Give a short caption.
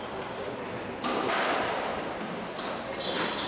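A squash ball being hit with a racket and striking the court walls, each hit sharp and echoing around the court.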